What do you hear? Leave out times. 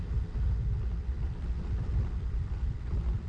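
Steady low rumble of wind on a bicycle-mounted camera's microphone, mixed with the rolling noise of 40 mm gravel tyres on the road while riding, with a few faint knocks.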